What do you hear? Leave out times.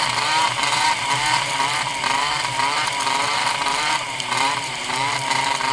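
Turbocharged CFR1200 snowmobile engine running hard at high speed with wind rush.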